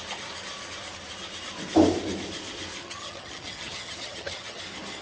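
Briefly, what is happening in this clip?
Hand whisk stirring thick flour-and-milk pancake batter in a bowl: a steady soft scraping and squelching.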